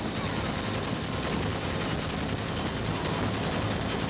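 Bell UH-1 Huey helicopter in flight, heard from inside the open-doored cabin: steady turbine noise with the rapid, even chop of its two-bladed main rotor, mixed with wind rushing through the open door.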